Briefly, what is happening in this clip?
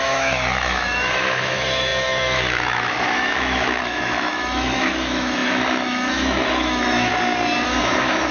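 Miniature Aircraft Stratus RC helicopter flying 3D aerobatics: its motor and rotor whine climbs and falls in pitch over and over as the head speed and blade load change through the manoeuvres.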